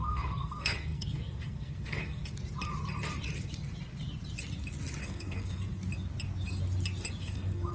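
Light clinks and taps of small ceramic bowls on a metal wire grill rack as a green stalk brush dabs fat into them, scattered irregularly over a steady low rumble. Three short high notes sound, near the start, about three seconds in, and near the end.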